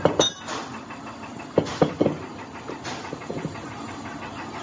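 Metal clanks and knocks from a large Grasso compressor piston being turned over by hand and set down upright on a workshop floor: a quick cluster of knocks right at the start, another about two seconds in, and a few lighter taps later, over steady workshop machine noise.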